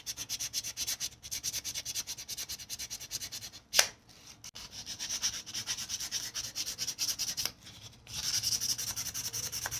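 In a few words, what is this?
sandpaper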